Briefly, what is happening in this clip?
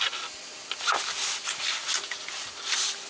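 Close-up handling sounds: clothing rustling and camp gear being shifted in short, irregular bursts of rustles, clicks and knocks.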